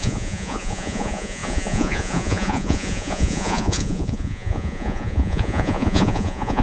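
A mountain bike rolling downhill on a wet dirt trail: a steady rumble of tyres and wind buffeting the microphone, with scattered clicks and rattles from the bike over roots and rocks.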